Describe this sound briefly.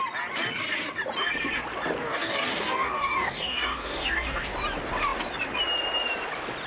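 Waterfowl calling: many short honking and quacking calls, overlapping and following one another quickly, over a steady low rumble.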